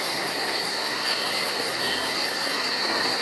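Crickets chirring steadily, a fast regular pulsing high up over an even hiss.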